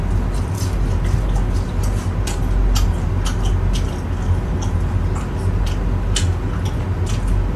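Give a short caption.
Crispy fried chicken being bitten and chewed close to the microphone.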